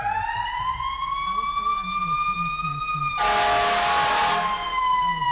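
Fire truck's siren wailing loud and close, its pitch rising for about three seconds and then slowly sliding down. About three seconds in, a blast of about a second from the truck's air horn sounds over it. The siren cuts off just before the end.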